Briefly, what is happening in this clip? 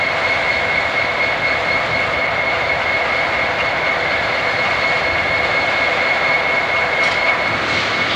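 Steady roar of diesel-electric locomotives running in a yard.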